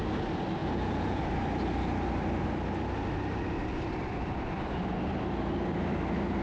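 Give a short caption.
Sodi SR4 racing kart's 13 hp four-stroke single-cylinder engine running hard, heard from on board, its revs rising and falling gently through the corners.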